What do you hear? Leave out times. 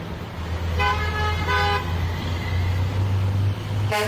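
Tow trucks rolling past with their engines running in a steady low rumble, while drivers sound their horns in a series of separate blasts in salute during a funeral procession.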